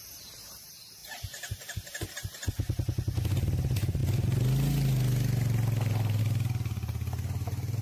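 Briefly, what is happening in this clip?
Low steady hum with a few light clicks.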